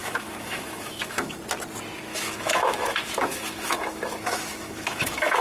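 Light plastic clicks and scraping as the radiator is worked free of the A/C condenser's upper lock clips, with a few sharper clicks about three seconds in and near the end.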